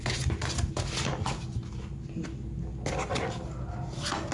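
A deck of oracle cards being shuffled by hand: a quick run of dry card flicks for the first second and a half, then sparser flicks and taps, with a few sharper ones a little past four seconds.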